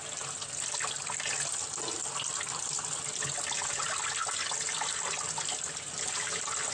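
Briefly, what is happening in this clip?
Kitchen tap running into a sink while a bunch of leafy greens is rinsed under it by hand.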